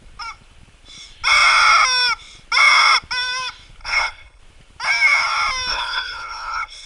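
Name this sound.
bird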